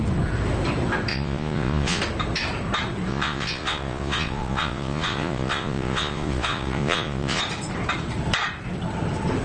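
Barbell plates and bar clinking sharply, about two to three times a second, through a set of lifts, starting about one and a half seconds in and stopping near the end. A steady low rumble lies underneath.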